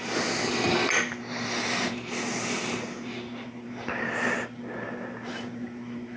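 Soft breathing close to the microphone, a puff every second or two, with light rubbing and a sharp click about half a second in as the table saw's fence is handled and set. A low steady hum runs underneath; the saw itself is not running.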